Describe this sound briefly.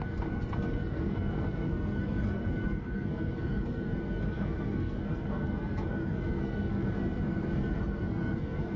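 Jet airliner cabin noise while taxiing after landing: a steady engine and airflow drone with a thin, steady high whine over it.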